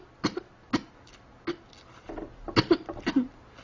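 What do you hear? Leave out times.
A woman coughing hard in repeated fits of short, harsh coughs, from food caught in her throat while eating stir-fried sundae, which she blames on too much pepper in it. A sharp breath in comes first.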